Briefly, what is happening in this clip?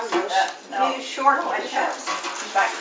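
Low, murmured talking voices, with a few light clicks and taps in between.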